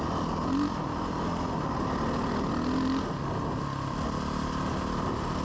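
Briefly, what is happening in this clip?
Dirt bike engine running hard under way on a dirt trail, close up from the bike, its revs rising and falling with the throttle and gear changes.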